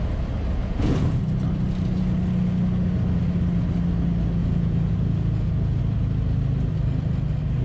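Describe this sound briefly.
Boeing 737-800 landing roll heard from the cockpit.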